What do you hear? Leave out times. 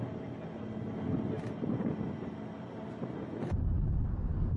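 A steady engine drone.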